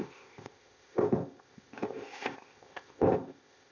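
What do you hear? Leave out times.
Unboxing football boots by hand: a mesh drawstring bag and a cardboard shoebox rustle and rub, with irregular sharp knocks on a wooden tabletop.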